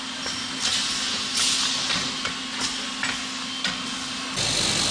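Chocolate ball lollipop making machine running: a steady hum with irregular sharp clicks and knocks. About four seconds in, the sound switches abruptly to a denser hum with a thin high whine.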